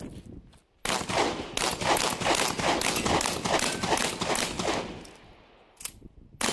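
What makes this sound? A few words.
gunshot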